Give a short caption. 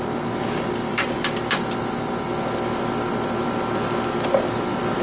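Honeybee swarm humming steadily, with scattered sharp clicks and knocks.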